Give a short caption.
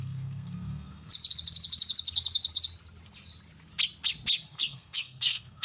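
Layered songs of cage songbirds (cililin, cucak cungkok, kapas tembak and cucak jenggot): a busy run of sharp, high chip and whistle notes in quick succession.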